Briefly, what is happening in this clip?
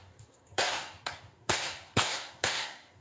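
Mini cooler's plastic housing being forced and broken apart by hand.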